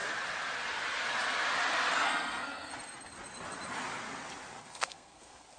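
A car driving past on the road, its tyre and engine noise swelling to a peak and then fading away over a few seconds.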